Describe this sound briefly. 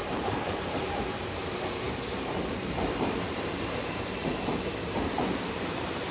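Tobu 500 series 'Revaty' electric limited express, two three-car sets coupled, running through a station without stopping.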